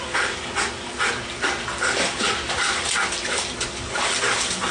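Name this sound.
dog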